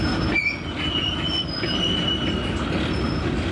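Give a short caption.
Loaded BTPN tank wagons of a freight train rolling past, with wheels clattering on the rails and short high-pitched wheel squeals coming again and again.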